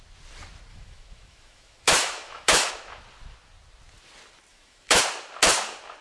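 Two controlled pairs of pistol shots from a Rival Dark Side handgun: two quick shots about half a second apart, then a second pair about three seconds later, each crack trailing off in a short echo. A faint low hum begins near the end.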